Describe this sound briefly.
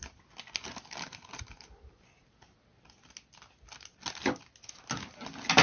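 Thin plastic toy bag crinkling as it is handled, snipped open with scissors and pulled apart.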